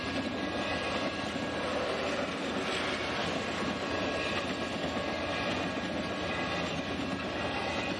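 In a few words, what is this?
steam train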